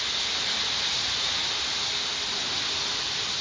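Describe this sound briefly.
Hot oil sizzling steadily as pieces of sun-dried beef deep-fry in a steel wok.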